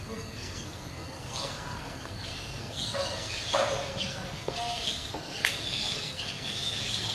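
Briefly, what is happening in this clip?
Outdoor ambience of scattered short bird-like calls and chirps.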